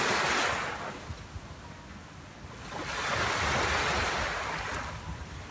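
Small waves breaking on a sandy beach: two swells of surf, one right at the start and another about two and a half seconds in, each rising and then fading away.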